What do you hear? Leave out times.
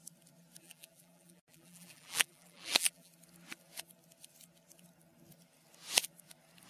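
Wood fire of burning logs crackling, played backwards: irregular sharp pops and snaps, clustered in runs of several at a time, over a faint steady low hum.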